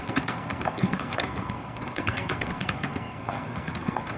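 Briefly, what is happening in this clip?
Typing on a computer keyboard: quick, irregular key clicks coming in runs, over a faint steady high hum.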